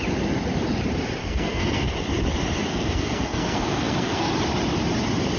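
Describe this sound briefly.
Small waves breaking and washing up a sandy beach, with a steady wash of surf in between.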